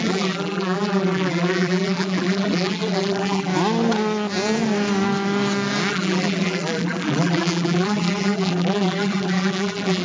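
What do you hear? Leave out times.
Several 125cc two-stroke motocross bikes racing. Their engines rev up and down with each throttle and gear change over a constant engine drone, and the notes overlap as riders pass close by.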